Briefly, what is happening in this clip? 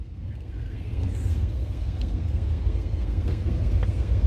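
Low, steady rumble of a moving passenger train heard from inside a sleeper coach.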